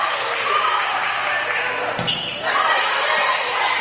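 Volleyball rally in a gymnasium: the ball being struck, with players' and spectators' voices echoing around the hall and a sharp smack about two seconds in.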